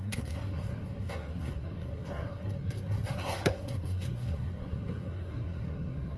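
A steel cleaver cutting through a raw chicken leg quarter on a wooden cutting board, making scattered knocks and slicing scrapes as it separates the thigh. The sharpest knock comes about three seconds in. A steady low hum runs underneath.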